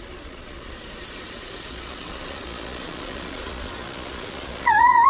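Automatic car wash spraying water over the car, heard from inside the cabin as a steady hiss with a low rumble. Near the end a loud, high warbling tone cuts in over it.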